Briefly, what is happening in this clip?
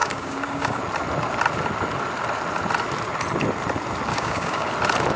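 Nanrobot LS7+ electric scooter riding on new street tires over asphalt: steady tire and road rumble with frequent small knocks and rattles from the pavement. A faint steady whine runs underneath.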